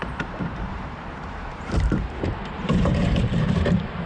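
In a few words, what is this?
kayak hull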